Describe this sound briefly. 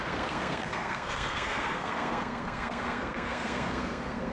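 Sounds of a 3v3 game in play: a continuous scraping hiss broken by frequent sharp knocks and clacks, with a faint steady hum at times.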